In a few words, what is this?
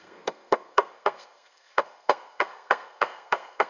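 hammer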